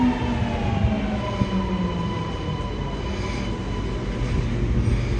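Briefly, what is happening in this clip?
Sydney Metro Alstom Metropolis train braking into the platform, the whine of its traction motors falling in pitch as it slows, over a low running rumble.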